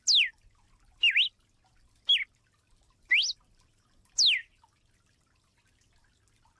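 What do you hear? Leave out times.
Red-cowled cardinal (galo-de-campina) giving its sharp whip call.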